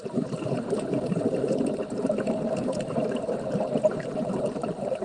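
Underwater bubbling: a dense, steady gurgle of water and bubbles that swells about half a second in and keeps on.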